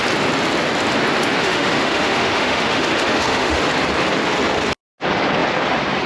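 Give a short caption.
Heavy rain falling steadily, with drops striking an open umbrella held overhead.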